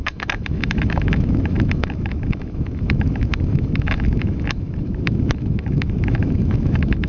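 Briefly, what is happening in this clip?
Mountain bike riding fast down a rough dirt trail, heard from a camera on the bike. A steady rumble of tyres on dirt and wind runs under frequent sharp clicks and rattles from the bike jolting over bumps.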